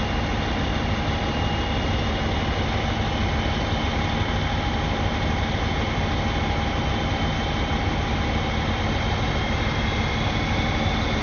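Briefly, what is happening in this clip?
Mobile crane's engine running steadily while it hoists a glass panel.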